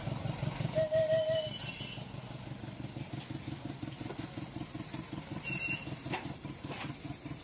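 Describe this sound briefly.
Small narrow-gauge diesel locomotive's engine chugging with a steady rapid beat as it hauls skip wagons.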